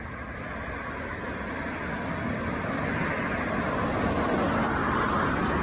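A vehicle passing, its rushing noise slowly growing louder to a peak about four and a half seconds in and then easing slightly.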